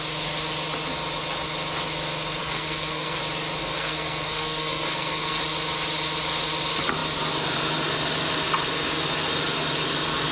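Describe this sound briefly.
High-pressure drain jetter running steadily: a constant engine-and-pump hum under a rushing hiss of water jetting through the drain pipe.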